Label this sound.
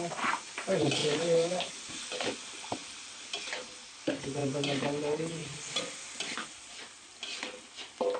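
frying meat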